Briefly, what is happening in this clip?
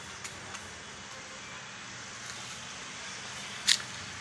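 Steady outdoor background noise, a low hum under an even hiss.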